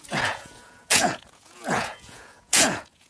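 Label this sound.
shovel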